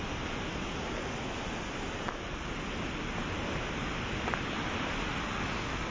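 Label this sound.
ocean waves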